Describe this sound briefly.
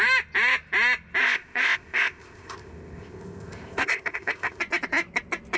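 Mallard-style duck call blown by a hunter.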